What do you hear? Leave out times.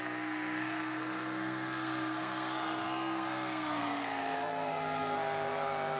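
Pickup truck engines at full throttle pulling a weight-transfer sled. The first truck's engine runs high.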